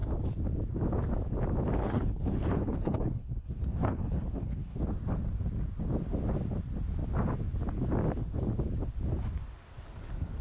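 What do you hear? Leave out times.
Strong wind buffeting the camera microphone.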